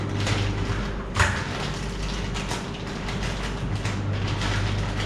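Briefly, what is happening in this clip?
Cooking in a pan: a utensil scraping and knocking against the pan over a steady hum.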